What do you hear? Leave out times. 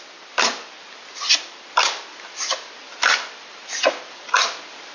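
A stack of Pokémon trading cards being flipped through one at a time in the hand.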